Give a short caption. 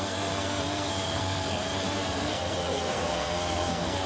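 Small air-cooled two-stroke mini tiller engine running steadily under load as its tines churn soil that is frozen below the surface, the pitch wavering slightly.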